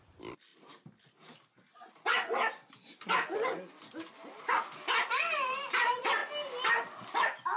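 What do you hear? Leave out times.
A pig grunting, broken by several longer squealing calls.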